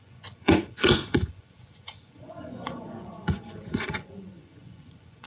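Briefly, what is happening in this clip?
Scissors snipping paper in short, irregular cuts, with light paper rustling.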